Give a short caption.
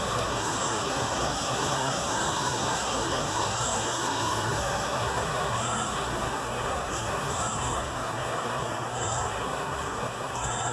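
Creekside outdoor ambience.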